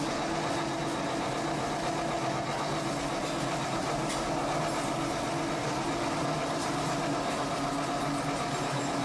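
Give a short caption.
Steady drone of heavy machinery running: a constant hum of several steady tones over a rushing noise, with no change in level.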